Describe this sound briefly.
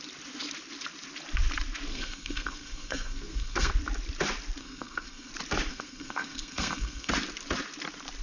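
Ice tool picks and crampon points striking water ice on a frozen waterfall: scattered sharp knocks and ticks at irregular intervals.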